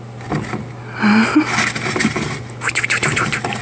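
A chinchilla rolling in bathing dust inside a plastic dust-bath house: scratchy rustling and pattering of dust against the plastic, in a burst about a second in and a quicker run of scratches near the end.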